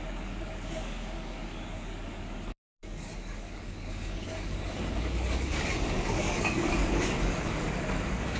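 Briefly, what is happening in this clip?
Heavy dump trucks driving on a gravel road.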